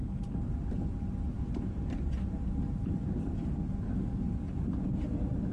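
Steady low rumble with a faint steady hum and a few light clicks.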